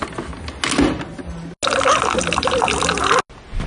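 A sharp click about a second in, then a Keurig single-serve coffee maker brewing, a stream of coffee pouring steadily into a mug. The sound breaks off abruptly twice.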